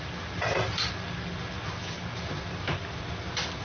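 A few light knocks and clicks, the loudest about three-quarters of a second in and smaller ones near the end, over a steady low hum.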